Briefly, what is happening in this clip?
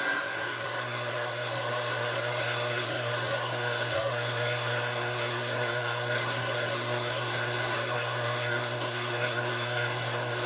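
Small bench lathe running steadily.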